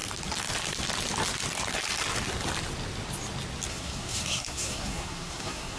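Rustling and crinkling of something being handled, like a plastic bag or paper wrapping. It comes as a run of quick crackles in the first half and turns fainter and sparser after that.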